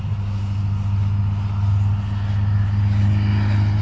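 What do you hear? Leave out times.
A motor vehicle passing by.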